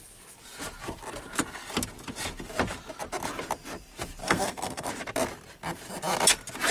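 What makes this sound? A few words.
instrument cluster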